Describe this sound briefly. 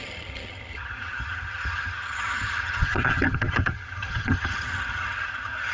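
Ice hockey skate blades scraping and carving on rink ice, with sharp clacks of sticks and puck.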